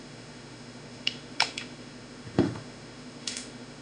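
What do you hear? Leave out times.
Scattered small clicks and snips of side cutters and fingers working at the top of an 18650 Li-ion cell pulled from a laptop battery pack.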